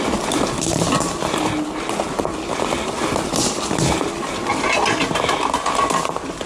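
Cyrusher Ranger electric bike rolling over dry leaves and twigs on a woodland floor: the tyres crackle and snap twigs, with irregular clicks and knocks from the bike over bumps and a faint wavering low hum at times.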